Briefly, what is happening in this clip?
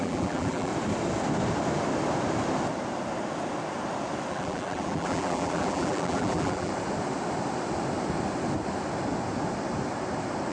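Steady wash of ocean surf on a beach, with some wind on the microphone.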